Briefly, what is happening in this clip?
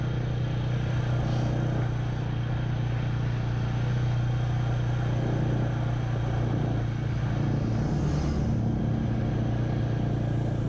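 ATV engine running close to the microphone while riding along a dirt track.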